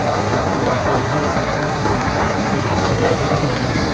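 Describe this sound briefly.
Diesel engine of a heavy dump truck loaded with rubbish, running steadily while the truck is bogged down in soft soil and refuse.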